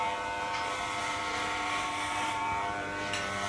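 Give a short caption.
Electric hair clippers running with a steady buzz while cutting hair.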